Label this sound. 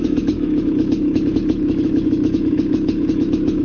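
dirt bike engine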